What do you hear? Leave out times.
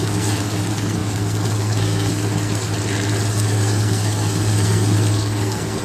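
Hilsa pieces in a thick mustard-and-poppy-seed gravy sizzling steadily in a nonstick wok as they are turned over.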